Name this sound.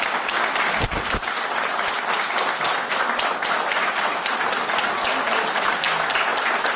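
applause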